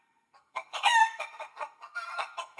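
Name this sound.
chicken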